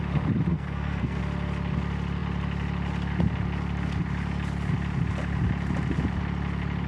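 An engine idling steadily, an even low hum, with a few faint knocks scattered through it.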